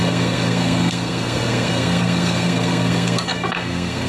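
Steady low machine hum, like a fan running, with a few light clicks of small metal parts and a screwdriver being handled.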